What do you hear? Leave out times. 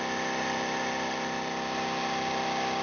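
Homemade iron-core axial-flux pulse motor running at a steady speed, giving a continuous electrical whine made of several held tones over a hiss.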